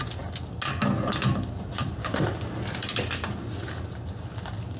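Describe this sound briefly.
Torque wrench and socket tightening the hub-to-rotor bolts on a Honda Accord front hub: irregular metallic clicks and clatter from the ratchet and socket, as each bolt is brought to 40 foot-pounds in a crisscross pattern.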